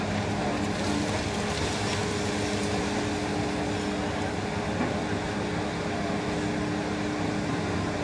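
Demolition excavator running steadily with its hydraulic shear jaws working on a concrete wall, a thin steady whine coming in about a second in and dropping out near the end.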